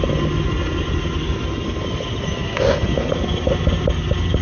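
Hefty-E battery-electric tractor running slowly with a steady electric drive hum, a few faint steady tones over it. From about three seconds in comes a short run of sharp clicks and knocks, the loudest about four seconds in.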